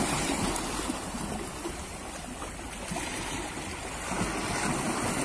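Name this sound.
sea waves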